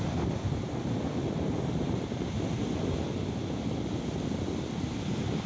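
Caspian Sea waves washing ashore, a steady low rushing noise, with wind buffeting the microphone.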